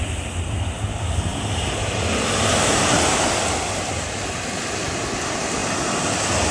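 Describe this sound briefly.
Small sea waves breaking and washing up a sandy beach in a steady wash of surf, swelling and easing, with wind rumbling on the microphone.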